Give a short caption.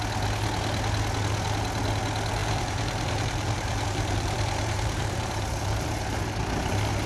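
Belarus tractor's four-cylinder diesel engine running steadily with a constant low hum as it pulls a disc plough through the soil.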